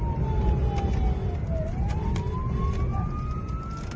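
Police siren on a slow wail: one long fall in pitch, then a rise about one and a half seconds in, and a fall starting again near the end, over steady engine and road rumble inside the pursuing car.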